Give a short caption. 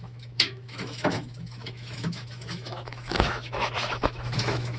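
Young coturnix quail shuffling and pecking in a wire-mesh cage, making irregular light taps and clicks.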